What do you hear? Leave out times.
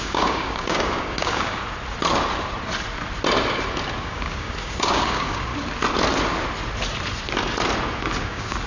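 Tennis rally on an indoor hard court.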